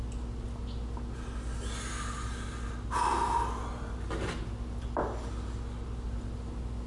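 A man breathing hard and blowing out forcefully through pursed lips against the burn of a Trinidad scorpion pepper, the strongest exhale a little under three and a half seconds in, followed by a sharp click near the end.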